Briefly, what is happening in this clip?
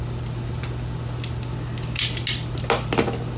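Shrink-wrap on a vinyl LP jacket being slit and peeled with a small blade: scattered faint crackles and clicks of plastic.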